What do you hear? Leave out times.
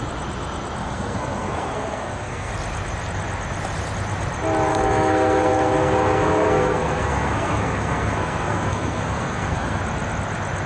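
Diesel locomotive horn sounding as a train approaches.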